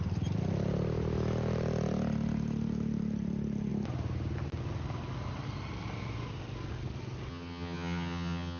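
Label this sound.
motorcycle engine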